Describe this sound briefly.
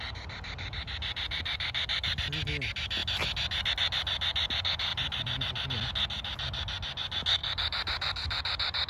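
Handheld spirit box radio sweeping the FM band, giving a steady rush of choppy radio static.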